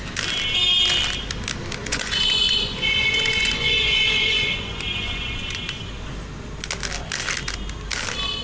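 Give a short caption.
Plastic 3x3 Rubik's cube being turned, its layers clicking in quick irregular runs.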